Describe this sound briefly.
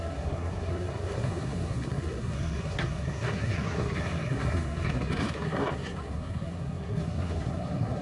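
Wheeled excavator's diesel engine running steadily under working load, with a constant hydraulic hum and scattered sharp knocks and clanks as the bucket breaks and scoops chunks of old asphalt and drops them into a dump truck.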